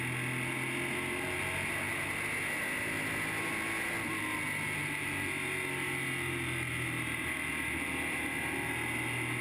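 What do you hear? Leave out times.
Dirt-track modified race car's V8 engine heard from inside the car at speed.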